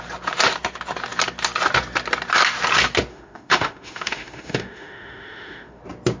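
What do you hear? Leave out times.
A cardboard paint-set box being opened and handled, and plastic dropper bottles of Vallejo paint clicking and knocking together as they are lifted from their tray and set into a 3D-printed plastic rack.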